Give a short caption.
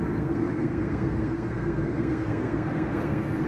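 Steady road and engine noise heard from inside a moving car, with a few faint brief clicks.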